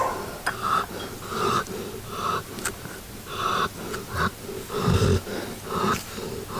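Old English Sheepdog breathing noisily through its nose, a wheezy breath about once a second, with two heavier snorts, one near the start and one about five seconds in.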